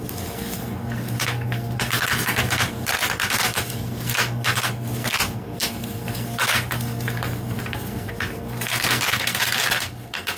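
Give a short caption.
Bubble wrap popping as a tube is rolled and pressed over the sheet.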